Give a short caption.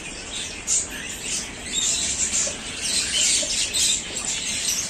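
Several birds chirping, with many short, high calls overlapping.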